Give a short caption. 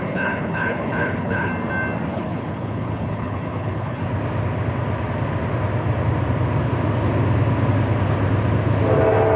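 Norfolk Southern GE Dash 9-40CW diesel locomotive blowing its horn as it approaches.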